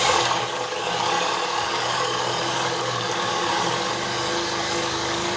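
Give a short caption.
Electric hand drill with a long bit boring holes into the edge of a wooden door for the lock body.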